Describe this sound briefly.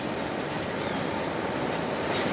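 Train running on the line.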